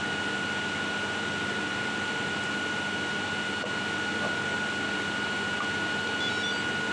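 Steady mechanical hum and hiss with a constant high whine, broken by a short click about three and a half seconds in and a fainter one about five and a half seconds in.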